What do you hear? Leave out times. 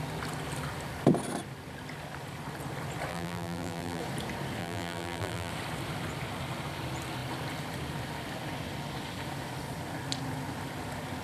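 Double-bladed paddle working a plastic canoe.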